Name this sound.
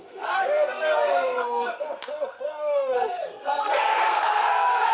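man shouting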